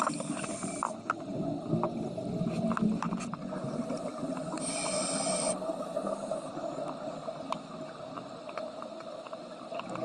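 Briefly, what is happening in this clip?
Scuba regulator breathing heard underwater.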